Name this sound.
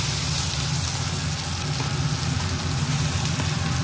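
motor hum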